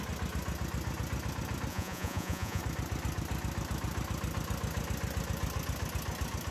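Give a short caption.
Single-cylinder diesel engine of a công nông three-wheeled farm truck running steadily under a brick load at low speed as it is manoeuvred, with a rapid, even firing beat.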